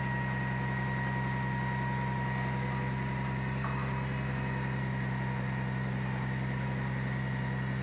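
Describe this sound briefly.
Heavy diesel engine running steadily at idle, with a steady whine above it, as the log loader works.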